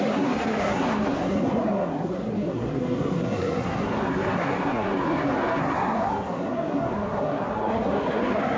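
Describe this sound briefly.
JR West DEC700 diesel-electric railcar's engine humming as the single car pulls away down the line.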